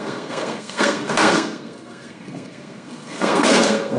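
Two short knocks or clunks, about a second in and near the end, the second the louder, with faint handling noise between.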